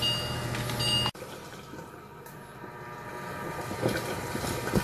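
Steady low hum with a faint high whine from a pot of water heating on a glass-top electric cooktop, cut off suddenly about a second in. After that comes quieter room sound with a couple of light knocks near the end.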